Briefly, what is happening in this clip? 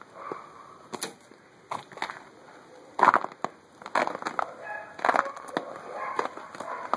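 Footsteps crunching on snow and ice in irregular steps.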